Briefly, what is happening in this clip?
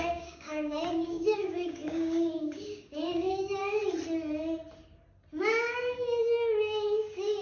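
A young boy singing unaccompanied in sustained phrases.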